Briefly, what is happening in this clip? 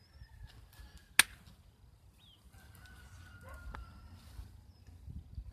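Flint being struck with a hafted tool in flintknapping: five sharp, clicking strikes at uneven intervals, with a few fainter taps between them.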